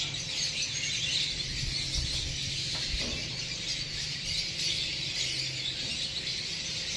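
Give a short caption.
Continuous, dense high-pitched chirping and chattering of caged lovebirds.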